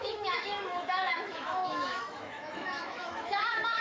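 Only speech: a teenage girl delivering a speech, talking continuously.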